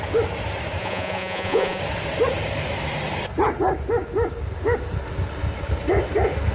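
A dog barking in short barks, a few at first and then more often, some in quick pairs, over the low rumble of a passing passenger train.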